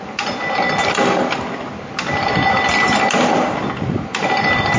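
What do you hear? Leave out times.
Mechanical power press fitted with a pneumatic safety actuator, cycling stroke after stroke.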